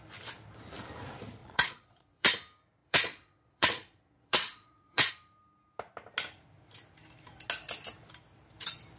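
Hammer blows on a steel plate clamped on an anvil, bending a homemade C-notch bracket: six hard strikes about two-thirds of a second apart, each ringing briefly, starting about one and a half seconds in. Lighter metal clinks and taps follow.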